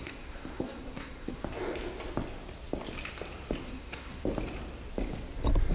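Footsteps walking on a hard tiled floor, a sharp step a bit more often than once a second. A loud low rumble comes in near the end.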